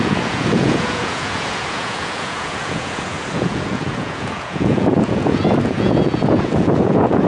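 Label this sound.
ocean waves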